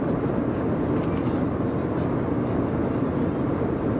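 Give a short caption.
Steady cabin noise of an Airbus A320 in cruise: the even drone of the engines and airflow, heavy in the low and middle range, with a few faint small clicks.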